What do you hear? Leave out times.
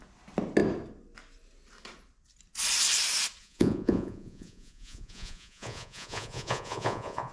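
Hand tools scraping and knocking on metal, likely work on the exhaust flange's stud threads.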